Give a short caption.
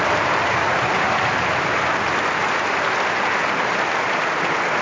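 Large theatre audience applauding steadily and evenly, a dense unbroken clatter of many hands.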